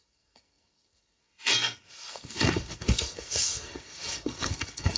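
Silence, then about a second and a half in a sudden loud crack as a cardboard shipping box is opened by hand, followed by continuous rustling and crinkling of the kraft packing paper inside.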